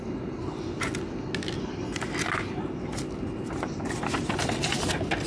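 Handling noise from unboxing: scattered light clicks and rustles as fingers handle a small plastic USB dongle and then a paper instruction leaflet. One sharp click comes about two and a half seconds in, and a quick run of paper rustles and clicks near the end, over a steady low background hum.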